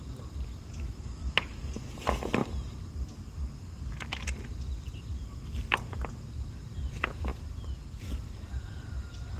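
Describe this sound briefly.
Scattered sharp knocks and clicks at irregular intervals, over a steady high-pitched insect drone.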